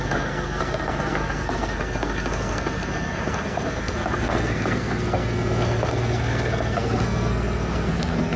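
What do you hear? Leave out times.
Diesel semi truck engine running as the rig pulls a step-deck trailer slowly past.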